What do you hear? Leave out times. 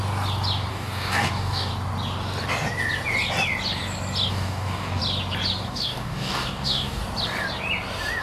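Small birds chirping and twittering, many short high notes and little wavering calls, over a steady low hum.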